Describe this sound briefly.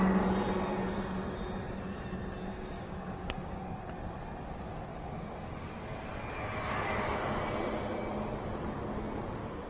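Street traffic: motor vehicles passing one after another over a steady rumble.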